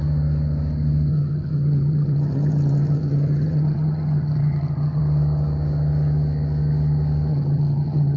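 Airboat engine and propeller running at a steady pitch, a low continuous hum.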